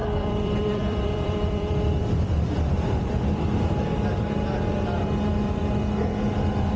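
Ship's steering gear machinery running: a loud, steady drone with a constant low hum and several steady tones above it.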